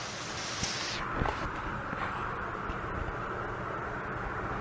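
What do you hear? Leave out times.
Steady rushing air noise.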